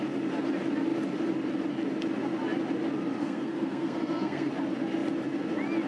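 Steady in-flight cabin noise of a Boeing 767-300 airliner: engine and airflow noise heard from a window seat over the wing, with the wing spoilers raised as speedbrakes during descent.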